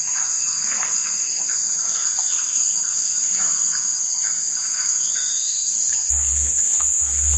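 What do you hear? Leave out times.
Steady high-pitched drone of insects in flooded forest.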